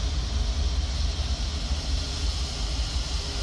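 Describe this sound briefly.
Airbus A340's jet engines running at taxi power: a steady rushing hiss over a low rumble.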